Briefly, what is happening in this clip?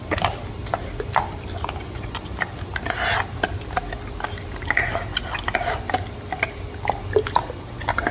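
A brindle pit bull gnawing a bone, its jaws and teeth making irregular cracks, crunches and clicks.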